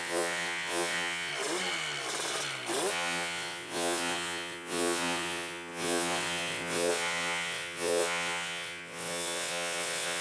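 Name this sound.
motorcycle engine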